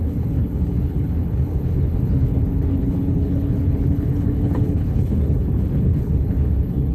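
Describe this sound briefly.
Car driving along a road, heard from inside the cabin: a steady low rumble of engine and tyre noise.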